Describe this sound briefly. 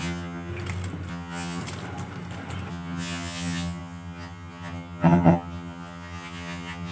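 Water running and splashing as a wet, soapy dog is scrubbed and hosed down, with hands rubbing through lathered fur.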